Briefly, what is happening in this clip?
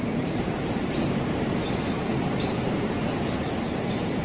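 Outdoor ambience.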